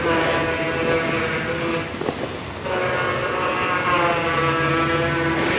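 Train horn sounding long blasts, each a chord of several steady notes lasting about three seconds, with brief breaks between them.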